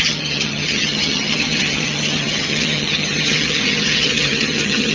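Battery-powered toy train running steadily on plastic track: a small electric motor whirring while the wheels run along the rails. A brief clatter of clicks comes right at the start.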